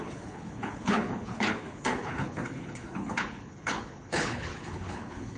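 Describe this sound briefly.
Irregular metal clanks and knocks, about a dozen sharp strikes, as steel wheel chocks are handled and set against a car's tyres on the metal deck of a car-carrier rail wagon.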